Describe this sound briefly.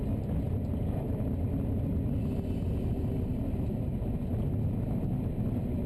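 Class 14 diesel-hydraulic locomotive's engine running under its bonnet, a loud, steady low rumble heard from the cab.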